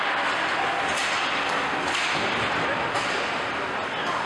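Ice hockey play: several sharp clacks and thuds of sticks, puck and bodies against the boards, over a steady wash of rink noise and spectator chatter.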